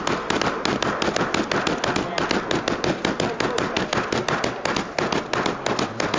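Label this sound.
hammer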